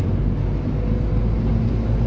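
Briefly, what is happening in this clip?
Scania city bus heard from inside while driving: a steady engine and road rumble.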